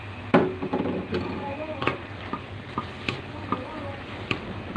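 Wooden spatula stir-frying chicken and vegetables in a metal wok: a steady sizzle with about ten sharp, irregular knocks and scrapes of the spatula against the pan.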